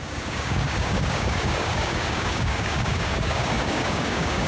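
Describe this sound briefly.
Rushing water and surf: the roar of a river running into breaking sea waves, a steady rush with an uneven low rumble beneath.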